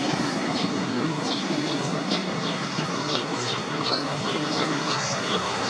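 Birds chirping: many short, high, quickly falling calls in a busy chorus, over a steady low rumble.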